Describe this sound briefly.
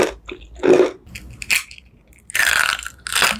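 Close-miked mouth eating sounds.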